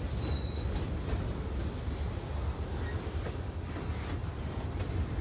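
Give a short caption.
Freight cars of a passing freight train rolling by with a steady low rumble.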